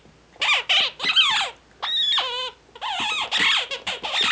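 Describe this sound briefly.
A super-squeaky chicken dog toy squeaking again and again in irregular bursts of high, wavering squeals as a small dog bats at it, with short pauses between bursts.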